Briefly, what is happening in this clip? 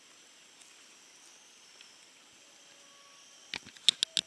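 Smoky wood fire crackling, with sharp pops in irregular clusters, over a steady high-pitched drone of forest insects.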